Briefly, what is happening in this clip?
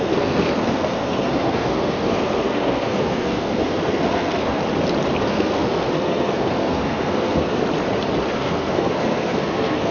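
Shallow river water rushing and rippling over rocks in a steady, even flow.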